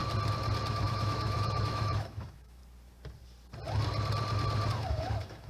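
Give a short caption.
Sewing machine stitching a blanket stitch around appliqué, its needle working back and forth with a steady motor whine.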